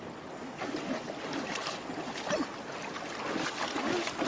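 Water sloshing and splashing as someone wades through a shallow stream and handles stones, over the steady sound of the flowing stream; the splashes grow louder near the end.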